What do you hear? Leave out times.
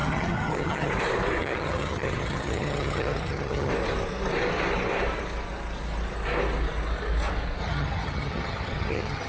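A vehicle engine, most likely a truck's, running steadily at idle amid street noise, with several short bursts of hissing and clatter.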